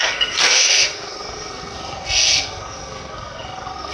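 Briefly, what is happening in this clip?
Toyohashi Railway 780 series tram moving slowly across a road crossing, a steady hum broken by several short bursts of hiss.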